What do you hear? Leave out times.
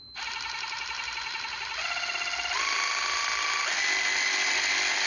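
Harbor Freight Earthquake XT 12-volt 3/8-inch cordless ratchet running free with no load. Its motor whirs faster in several steps as the variable-speed trigger is squeezed further.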